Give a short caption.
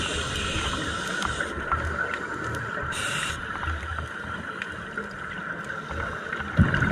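Scuba diver breathing through a regulator underwater.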